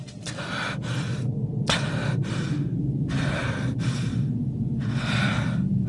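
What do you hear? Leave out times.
An exhausted anime character panting hard.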